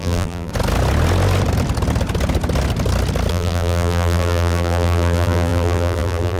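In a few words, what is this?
aircraft engine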